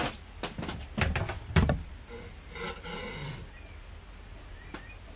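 A run of knocks and clatters as a plastic cutting board and knife are set down on a wooden table, ending in one heavier thump about two seconds in. A brief low throaty groan follows about a second later, then only faint quiet handling as the braised brisket is cut.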